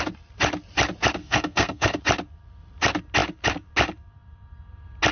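Airsoft rifle firing single shots in quick succession, each a sharp clack. About eight shots come in the first two and a half seconds, four more follow after a short pause, and two more come about five seconds in.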